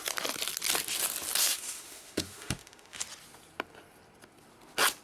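Cellophane shrink-wrap on a trading card box crinkling and tearing as it is opened. A few sharp clicks follow, then scissors are brought in, and there is a loud short rustle near the end.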